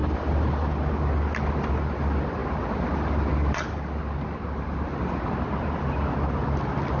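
Wind rumbling on the microphone, with a faint click about one and a half seconds in and a sharp, louder click a little before four seconds in as an air gun is handled, cocked or loaded.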